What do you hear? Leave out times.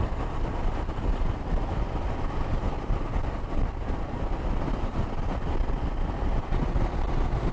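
Royal Enfield Himalayan motorcycle under way: steady engine and road noise mixed with wind rushing over the microphone, without any sudden change.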